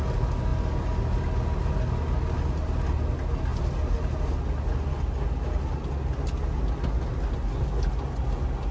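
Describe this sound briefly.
Trabant 601's two-cylinder two-stroke engine running under way, heard from inside the cabin together with road noise.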